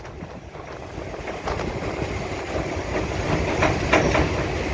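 Inside a moving suburban passenger train carriage: the steady rumble of the train running on the rails, growing a little louder after a second or two, with a few faint clicks from the track.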